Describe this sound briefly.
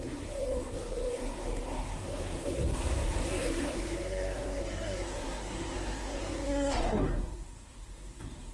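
Old KONE hydraulic elevator running.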